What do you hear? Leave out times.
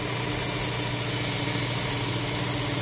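Work Sharp Ken Onion sharpener with its blade grinding attachment running steadily at slow speed, a constant motor hum.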